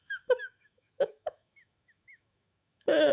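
A woman laughing: a high rising peal trailing off into short, faint giggles and breaths, then one louder burst of laughter near the end.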